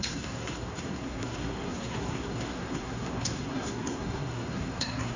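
Table sounds of eating: a few sharp clicks of metal chopsticks against ceramic bowls and the soft squish of steamed cabbage leaves being handled, over a steady low background hum.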